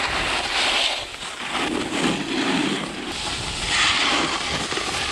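Wind rushing over the action camera's microphone at riding speed, mixed with the hiss and scrape of a snowboard's edges on packed snow, swelling with the turns.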